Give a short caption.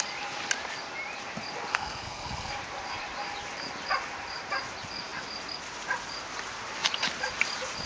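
Doberman puppies scuffling at play, with scattered short knocks and scuffs of paws and mouths on dry ground.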